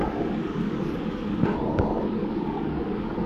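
Steady background noise of a room with no voices, broken by a few small clicks and knocks.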